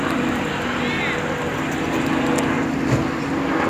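City bus diesel engine idling close by, a steady hum, with a single thump about three seconds in.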